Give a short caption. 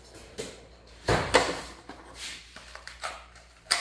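Workbench handling noises as a small cardboard box is handled.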